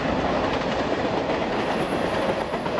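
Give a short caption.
BNSF freight train's locomotive horn sounding a loud multi-note chord in about three blasts: a long one, a short one.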